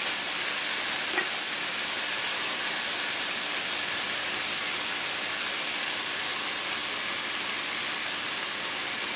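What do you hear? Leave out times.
Chicken pieces sizzling steadily in a large nonstick skillet, a constant frying hiss.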